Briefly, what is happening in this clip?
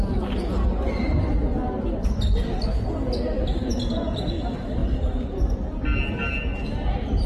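A basketball bounced on the gym floor in short runs of dribbles at the free-throw line, with spectators talking throughout.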